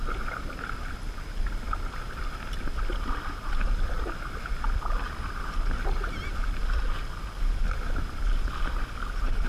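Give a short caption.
Kayak paddle strokes dipping and splashing in the water, with a steady low rumble underneath.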